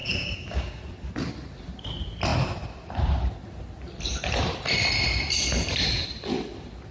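A futsal ball being kicked and bouncing on a wooden gym floor, with scattered thuds and the short, high squeaks of players' indoor shoes on the court, echoing in a large sports hall.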